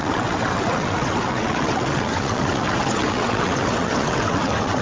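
Steady rush of a mountain river flowing close by.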